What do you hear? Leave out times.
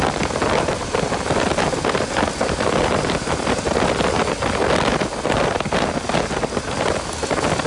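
Riding a motorcycle on a gravel road.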